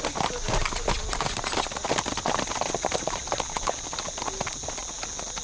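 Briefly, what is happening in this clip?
Horses' hooves clip-clopping on a dirt road as a group of riders walks along.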